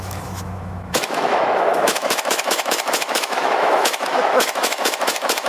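Arsenal SAM7SF semi-automatic AK rifle in 7.62×39 firing a fast string of shots that starts about a second in, several shots a second.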